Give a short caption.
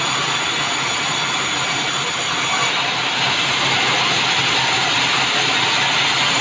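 Large vertical band saw ripping a meranti plank: a steady run of blade through hardwood, its tone shifting several times as the board is pushed through the cut.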